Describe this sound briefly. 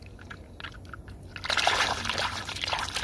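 Shallow muddy water sloshing and splashing as hands scoop snails off the bottom, with water dripping and trickling from the lifted handfuls; irregular splashes.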